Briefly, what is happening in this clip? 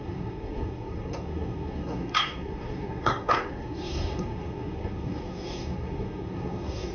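Kitchenware clinking as cooked rice is served from a stainless-steel colander into a ceramic bowl.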